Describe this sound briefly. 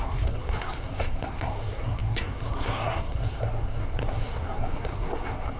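Close-miked eating sounds of rice and curry eaten by hand: wet chewing with many sharp lip smacks and clicks. A steady low hum runs underneath.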